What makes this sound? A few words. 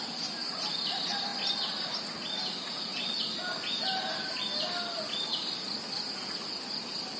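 rooster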